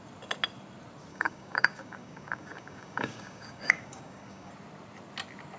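Light clicks and clinks of small metal parts and tools being handled during motorcycle repair work, scattered irregularly, with the sharpest knocks about one and a half and three and a half seconds in.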